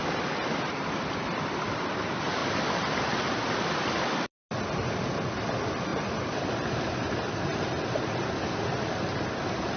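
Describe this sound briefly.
Steady rushing of a mountain stream over rocks.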